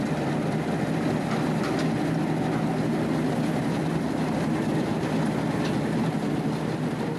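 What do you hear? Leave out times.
Engine of a tracked rice combine harvester running loudly and steadily, with a metallic rattle, as the machine is worked into place on a lowboy trailer deck.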